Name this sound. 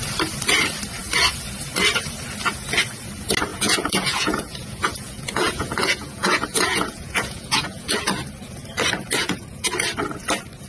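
cooking utensil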